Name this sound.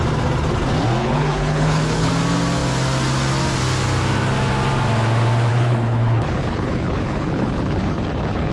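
race car engine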